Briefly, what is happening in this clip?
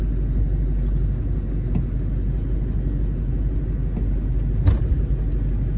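Duramax diesel V8 running, heard from inside the truck's cab as a steady low rumble.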